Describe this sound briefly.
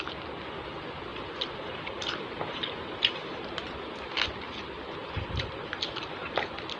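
A person eating nasi lemak with a spoon: chewing with many short scattered clicks, over a steady faint background hum.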